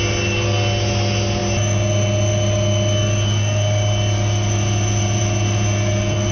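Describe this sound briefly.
Military helicopter running, heard from inside its cabin.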